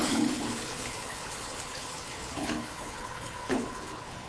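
Water just added to hot okra masala in a non-stick frying pan, hissing and bubbling loudly at first, then settling to a steady simmering hiss. A metal slotted spatula stirs through it and knocks against the pan twice in the second half.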